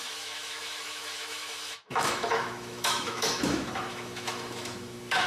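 A steady hum that breaks off a little over one and a half seconds in, followed by sharp metallic clanks and knocks as a Triumph TR6 steel windshield frame is stripped of its trim with tools, about four loud strikes in the second half.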